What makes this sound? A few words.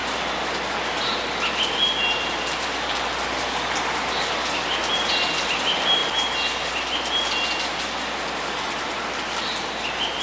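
pond water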